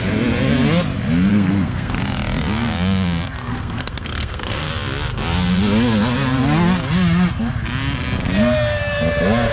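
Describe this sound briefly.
Several youth dirt bike engines revving and passing one after another, their pitch rising and falling again and again, with voices mixed in.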